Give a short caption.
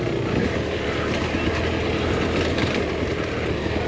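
A two-stroke dirt bike engine, a Beta Xtrainer 300, runs steadily on a rough trail.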